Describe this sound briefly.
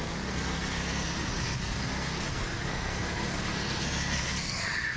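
A go-kart engine heard from on board, running hard. Its pitch climbs steadily as the kart accelerates and drops back as it slows for corners, over a constant low rumble.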